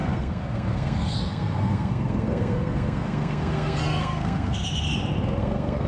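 Go-kart running hard around an indoor track, heard from onboard: a steady rumbling drive and wind noise, with several short tyre squeals as it slides through the corners. The sound cuts out briefly just after the start.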